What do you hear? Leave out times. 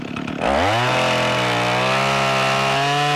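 Chainsaw cutting the undercut in a standing tree.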